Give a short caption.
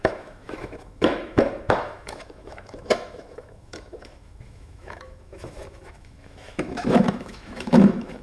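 Irregular plastic clicks, clacks and knocks from handling a car's plastic air filter box as a cotton sport air filter is fitted, the box closed and mounted on an adapter. Several louder knocks stand out among the lighter clicks.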